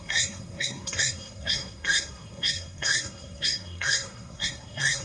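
A spinning potter's wheel squeaking in a steady rhythm, about two short squeaks a second, over a low rumble.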